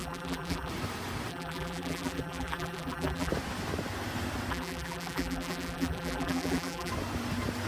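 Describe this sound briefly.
Casey Jr. Circus Train ride cars rolling along their track, wheels rumbling and clacking over the rail joints.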